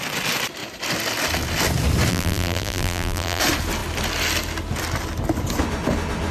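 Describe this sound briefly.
Black plastic bag rustling and crinkling.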